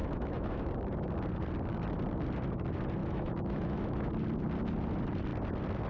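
Heavy wind rush on the microphone over the steady running of a Harley-Davidson V-Rod's liquid-cooled V-twin engine at cruising speed, riding in the rain.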